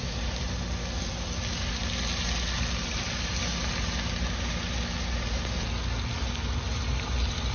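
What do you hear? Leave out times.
Food sizzling on a charcoal grill.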